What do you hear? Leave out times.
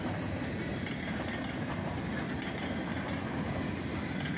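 Freight cars (covered hoppers, boxcars and tank cars) pounding past over a road crossing at speed.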